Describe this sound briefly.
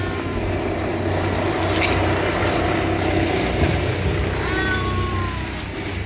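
Steady low hum of distant street traffic.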